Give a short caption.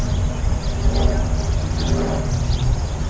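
Wind rumbling on the microphone, with many short bird chirps throughout and a faint steady hum underneath.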